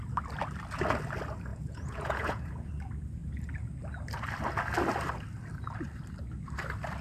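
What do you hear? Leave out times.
Water splashing and sloshing as a person wades and gropes by hand for fish in a shallow muddy pond. It comes in irregular bursts.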